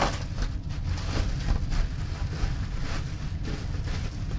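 Bubble wrap crinkling and rustling as a wrapped item is handled, with a sharper crackle just after the start and irregular crackles after that.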